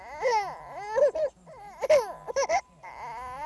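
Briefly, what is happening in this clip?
A 19-week-old baby crying: a string of short, high-pitched wailing cries and sobs.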